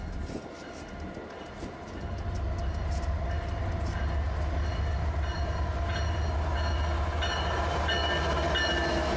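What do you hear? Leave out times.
Canadian Pacific EMD SD40 locomotives idling at a standstill with a low steady hum.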